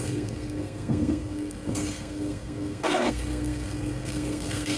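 Ghee sizzling under an onion paratha on a hot iron tawa, a steady hiss with a few light clicks of the tongs. About three seconds in comes one short loud burst as the paratha is lifted and turned with steel tongs.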